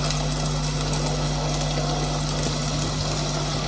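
Steady low hiss of milk and ghee heating in a steel pot on a gas burner, coming up to the boil, with a low steady hum underneath.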